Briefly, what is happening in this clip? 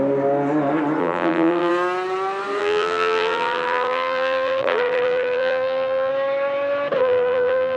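Lamborghini Murciélago R-SV GT1's 6.5-litre V12 race engine accelerating hard through the gears. Its pitch climbs and drops back at each of about four quick upshifts.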